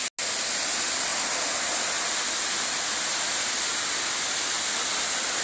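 Steady, even rush of a tall waterfall, about 60 m high, falling hard after heavy rain. The sound drops out for an instant just after the start, then carries on unchanged.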